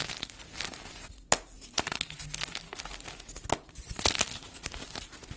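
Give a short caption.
Fresh blocks of dyed gym chalk being squeezed and crumbled by hand: dry crunching and crackling, with frequent sharp snaps as pieces break off.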